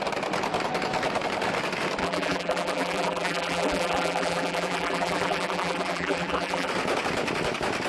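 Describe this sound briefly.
Many firearms shooting into the air at once, automatic bursts and single shots overlapping into one dense, unbroken crackle of gunfire with tracer rounds.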